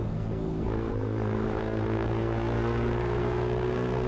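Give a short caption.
Suzuki Satria FU motorcycle's 150 cc single-cylinder four-stroke engine pulling hard under throttle, its pitch climbing in each gear and dropping sharply at each of several upshifts.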